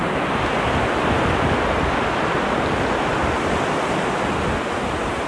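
Ocean surf breaking on a shallow, flat beach: a steady wash of waves, with wind rumbling on the microphone.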